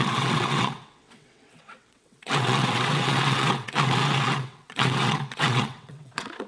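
Food processor pulsing, its blade chopping fermented vegetables: one run of about a second and a half, a pause, then a few shorter pulses.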